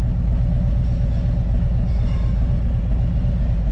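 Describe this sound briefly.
Harley-Davidson Road King Special's V-twin engine pulling away.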